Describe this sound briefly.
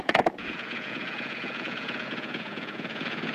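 Horse hooves galloping on a dirt road.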